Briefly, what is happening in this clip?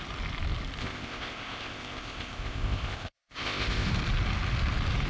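Wind buffeting the microphone of a camera riding along on a moving bicycle, mixed with tyre noise from the trail surface: a steady rushing noise with low gusts.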